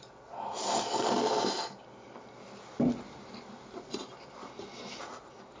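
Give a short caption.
A person slurping instant chicken ramen noodles off chopsticks.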